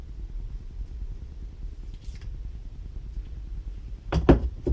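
Hand tools being picked up off a workbench: a few quick, sharp knocks near the end, over a steady low hum.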